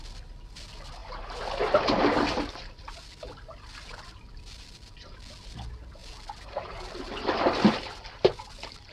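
A canoe paddle is pulled through the water in two strokes about five seconds apart, each a rising and falling swish and splash. Between the strokes water trickles and drips, and there is a sharp knock shortly after the second stroke.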